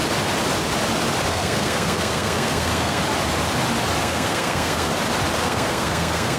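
Fast-flowing creek rushing over rocks, a steady, even water noise without breaks.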